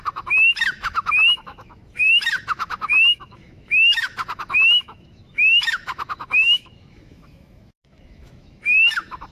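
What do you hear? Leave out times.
Grey francolin calling.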